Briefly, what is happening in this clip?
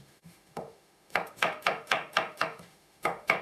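Kitchen knife chopping onion on a wooden cutting board: two single cuts.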